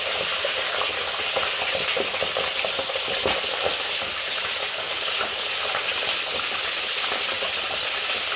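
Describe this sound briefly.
Fish pieces frying in hot oil in a stainless steel frying pan.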